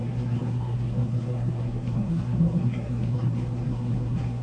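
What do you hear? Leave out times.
Steady low hum of the desk recording setup.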